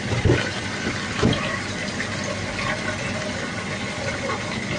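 Plastic wrap rustling and crinkling as it is pulled off a foam tray of grapes, with a couple of soft knocks of the tray against the stainless steel sink counter about half a second and one and a half seconds in.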